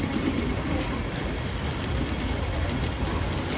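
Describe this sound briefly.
City street ambience: a steady low rumble of passing traffic with faint scattered clicks and knocks.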